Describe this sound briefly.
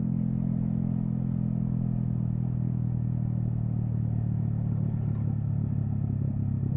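Yamaha XSR155's single-cylinder engine running under way, heard from a helmet-mounted camera.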